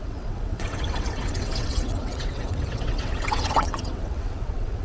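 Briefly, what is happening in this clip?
Water poured from a plastic bottle into a small steel pot, rising in pitch as it fills.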